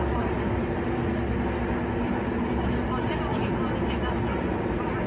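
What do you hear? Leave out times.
Kinki Sharyo–Kawasaki-built electric multiple unit train running at steady speed, heard from inside a passenger car: a continuous rumble of wheels on rail with a steady hum from the running gear.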